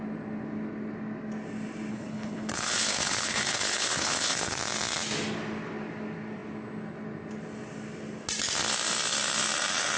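A KUKA robot's arc welding torch lays two welds, each a loud crackling hiss lasting about two and a half seconds, the second starting with a sharp click as the arc strikes. A softer high hiss comes in about a second before each weld, over a steady low hum.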